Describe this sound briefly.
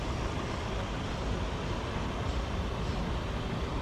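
Busy city street traffic: a steady low rumble of passing vehicles' engines and tyres.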